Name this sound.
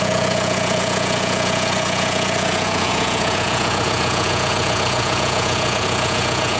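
diesel engine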